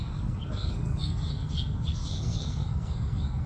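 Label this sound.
bird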